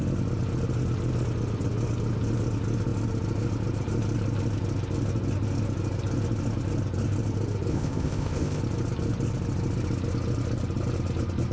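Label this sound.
tractor engine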